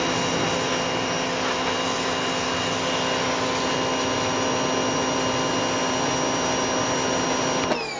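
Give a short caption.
Westinghouse ePX3000 electric pressure washer running under load with a steady motor whine and the hiss of a hard jet of water from the narrow zero-degree tip.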